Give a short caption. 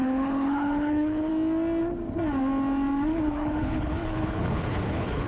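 Nissan 350Z drift car's engine heard from inside the cabin, revs rising and falling over and over as it is driven hard.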